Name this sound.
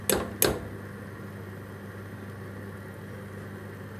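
skimmer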